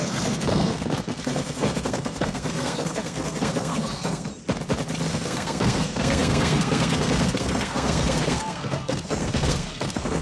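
Heavy, continuous gunfire from a belt-fed machine gun and rifles firing together in rapid bursts, with a brief lull just before the middle.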